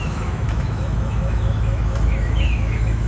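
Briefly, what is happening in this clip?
Evening outdoor ambience: a steady low rumble with scattered short bird chirps and a faint, steady chirring of insects.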